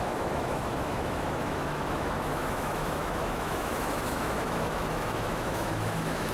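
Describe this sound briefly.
Steady rush of city road traffic, cars passing on the street beside the pavement with a low engine hum that swells and fades a little.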